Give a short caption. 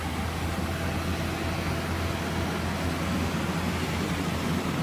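Diesel tractor engines, a Farmtrac 6065 among them, running flat out under heavy load as the tractors pull against each other on a chain in a tug-of-war.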